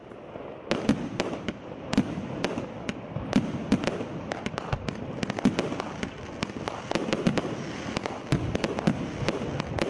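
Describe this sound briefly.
Evolution Fireworks Cannonade, a 30-shot consumer firework cake with 30 mm tubes, firing shot after shot of mines and colour peony bursts. It sounds as a dense, irregular succession of sharp bangs and launch thumps that runs without a break.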